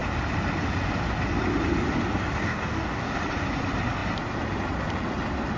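Steady outdoor background rumble with a hiss, with no distinct events and a slight swell about one and a half seconds in.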